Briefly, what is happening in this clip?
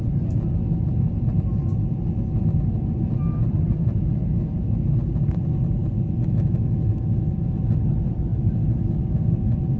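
Steady low cabin rumble of a Boeing 777-300ER in flight, the noise of its GE90 engines and the airflow over the fuselage heard from a window seat, with a faint steady whine riding above it.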